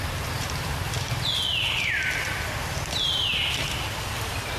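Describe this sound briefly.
Macaque squeals: three high calls, each falling in pitch, the first the longest.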